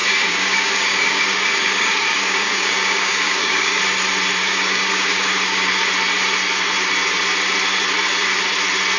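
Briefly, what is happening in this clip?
Small electric seed grinder running steadily at full speed, grinding soaked flaxseeds in water.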